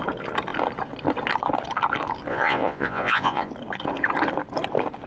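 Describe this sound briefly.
Close-miked chewing of chewy, crunchy smoked snail meat: wet squishing with a steady run of small sharp crunches and clicks.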